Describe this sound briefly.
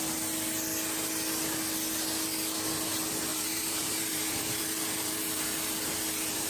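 Pressure washer running steadily, its jet spraying onto a concrete floor: a steady motor hum under the hiss of the spray.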